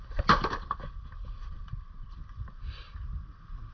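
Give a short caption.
Dry pandanus leaves and kindling being snapped and torn apart by hand to start a fire.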